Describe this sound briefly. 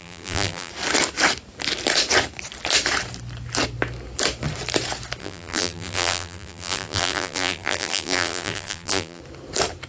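Glossy slime being kneaded and pressed by hand, making a run of irregular sharp clicks and sticky pops.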